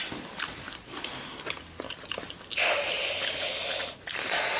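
Bubble gum being chewed close to the microphone: scattered wet mouth clicks and smacks, with a steady breathy blowing sound for over a second about three seconds in as a bubble is blown.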